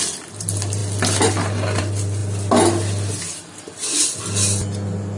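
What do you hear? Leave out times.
Raw rice poured from an aluminium pan into a pot of boiling water.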